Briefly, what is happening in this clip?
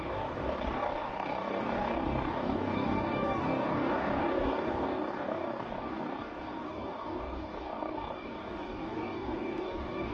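MD Helicopters MD900 Explorer twin-turbine helicopter hovering overhead: steady rotor noise with a constant high turbine whine.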